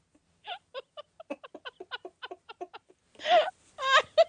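Women laughing: a run of quick, short giggles, then louder, higher laughs from about three seconds in.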